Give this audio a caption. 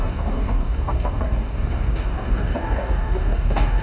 Soundscapes > Nature
Chim Chiều 2026.01.16 14:35 - Birds Afternoon
Birds afternoon. Record use iPhone 7 Plus smart phone 2026.01.16 14:35
afternoon, bird, nature